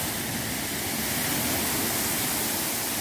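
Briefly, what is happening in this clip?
Storm surf on the Black Sea breaking and washing up onto the seafront.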